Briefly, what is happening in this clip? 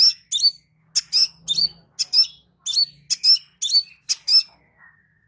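Crimson sunbird (sepah raja) calling.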